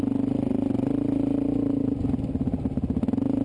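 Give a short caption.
Dirt bike engine running while the bike is ridden over a rough trail.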